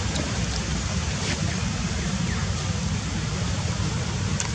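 Steady outdoor noise like wind on the microphone, with a low rumble and a few faint ticks.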